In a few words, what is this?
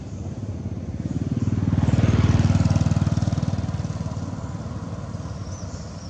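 motor vehicle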